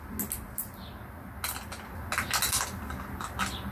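Peel-off sealed lid of a small plastic sauce dip pot being picked at and pulled back: a few light clicks at first, then runs of crinkly crackling from about halfway in.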